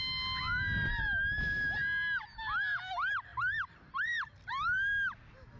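A rider on a Slingshot reverse-bungee ride screaming: one long high-pitched scream held for about two seconds, then a run of about six short screams, each rising and falling in pitch.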